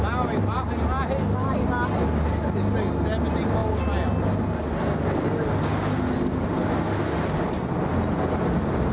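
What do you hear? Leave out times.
Sportfishing boat's engines running at speed, a loud steady low drone, with the rush of water from the hull and wake.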